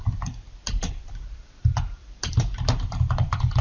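Typing on a computer keyboard: an uneven run of quick key clicks, with a short pause about halfway through.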